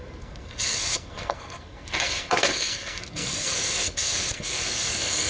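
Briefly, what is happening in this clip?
HVLP paint spray gun hissing in repeated passes.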